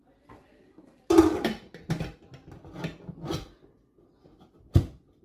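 Stainless steel pressure cooker lid being set on and locked: a run of metal clanks and clicks for a couple of seconds, then one sharp, loud clack near the end.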